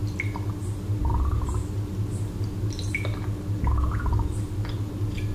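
Water dripping and trickling into a glass of water: a few sharp plinks and short bubbly gurgles every second or two, over a steady low hum.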